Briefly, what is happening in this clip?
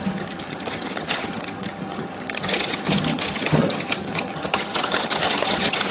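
Thin plastic zip-top bags being handled and crinkled.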